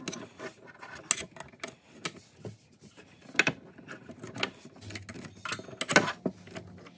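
Audio cable connectors being plugged into a DAC's back-panel sockets: irregular small clicks and knocks of metal XLR and RCA plugs seating, with cable rustling between them.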